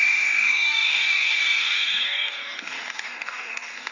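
Gym scoreboard buzzer sounding one long steady blast of about two and a half seconds, then scattered knocks of play on the court.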